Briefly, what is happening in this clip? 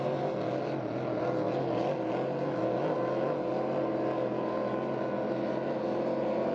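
Racing powerboats' engines running hard at full speed.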